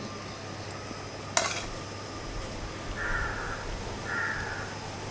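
A crow cawing twice, each call about half a second long, after a sharp click a little under one and a half seconds in.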